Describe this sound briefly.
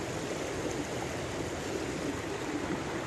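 Floodwater rushing fast over a paved street, a steady, even rushing noise.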